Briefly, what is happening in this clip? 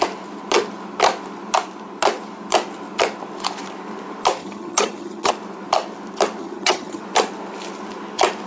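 Fingers poking and pressing fluffy snow slime.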